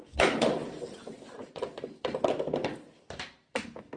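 Hockey pucks being shot with sticks: several sharp knocks of stick on puck and of pucks striking hard surfaces, the loudest about half a second in, each echoing briefly in a small room.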